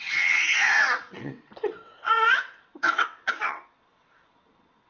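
Short bursts of breathy, cough-like laughter, with an 8-month-old baby's high-pitched squeal about two seconds in.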